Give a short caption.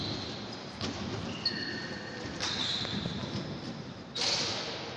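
Basketball game sounds: sneakers squeaking on the hardwood gym floor in several short, high squeals, with the thud of the ball bouncing and footfalls, in an echoing gym.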